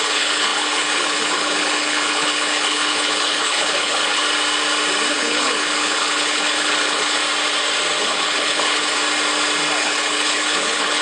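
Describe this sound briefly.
Four-spindle CNC router running, its spindles whining steadily as a bit machines a wood board.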